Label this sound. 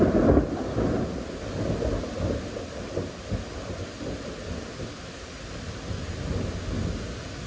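thunderstorm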